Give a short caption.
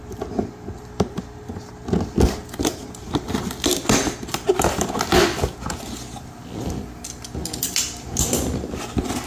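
Scissors cutting the clear tape that seals a cardboard laptop box, and the box being handled and opened.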